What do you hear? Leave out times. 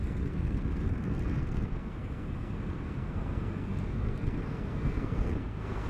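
Vespa GTS300 HPE scooter's single-cylinder engine running steadily under way, mixed with heavy wind rush on the microphone.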